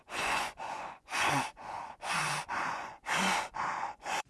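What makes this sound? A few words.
turkey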